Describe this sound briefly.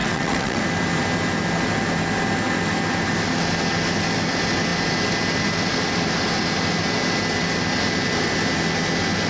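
Helicopter in flight: a steady drone of turbine engine and rotor with a constant high whine above it, unchanging throughout.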